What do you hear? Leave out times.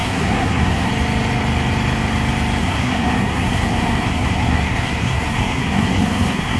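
Gas-engine pressure washer running steadily, with the hiss of water spray over the engine note.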